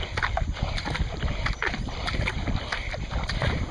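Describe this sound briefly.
A racing kayak paddled hard: water splashing and dripping in short, irregular bursts over wind rumble on the deck-mounted microphone.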